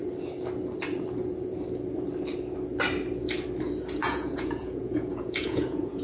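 A few faint clicks of a metal spoon against ceramic dishes, the sharpest about three and four seconds in, over a faint steady hum.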